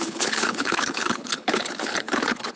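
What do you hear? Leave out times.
Plastic bag and cardboard packaging crinkling and rustling in irregular crackles as a mini cooler is lifted out of its box and its plastic wrap is pulled off.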